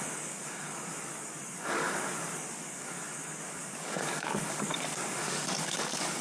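Two soft breaths, then from about three and a half seconds in, dry twigs and brush crackling and snapping underfoot as someone steps through deadfall.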